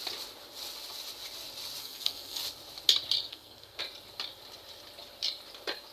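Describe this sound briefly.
Thin plastic bag crinkling and rustling as hands open it and rummage inside, in irregular bursts with a few sharp clicks of small packages being handled.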